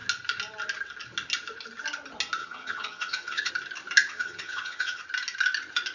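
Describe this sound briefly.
Metal teaspoon clinking rapidly and irregularly against a drinking glass as salt is stirred into water to dissolve it.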